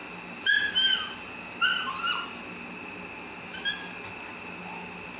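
Young dog whining in excitement: three short, high-pitched whines that bend in pitch, about half a second in, one and a half seconds in and three and a half seconds in.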